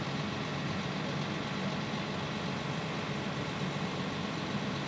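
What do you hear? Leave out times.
An engine idling steadily with a constant low hum that holds the same pitch throughout.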